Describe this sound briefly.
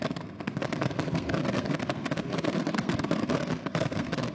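Fireworks display: a dense, continuous barrage of aerial shell bursts and crackling effects, the bangs overlapping with no gaps between them.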